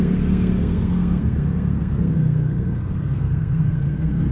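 Vehicle engine running with a steady low hum while moving slowly along a street, with road noise. A faint thin high tone sounds for a couple of seconds in the second half.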